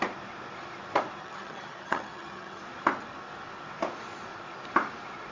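A sharp knock repeating at an even pace about once a second, over a faint steady hiss.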